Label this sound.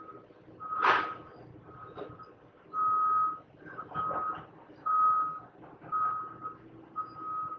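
reversing alarm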